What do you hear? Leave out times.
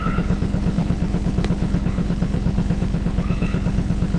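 Steady low buzzing hum with a fast, even pulse, the home-video recording's own motor or electrical noise rather than anything in the scene.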